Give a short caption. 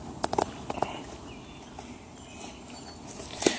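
Footsteps on loose limestone rubble while picking a way down a slope.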